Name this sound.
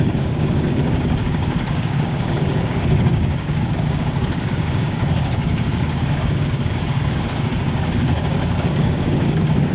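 race engines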